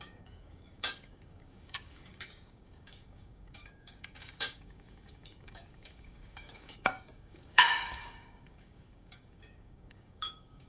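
Tableware clinking: spoons against china plates and glasses in scattered single clinks, the loudest a ringing clink a little past the middle.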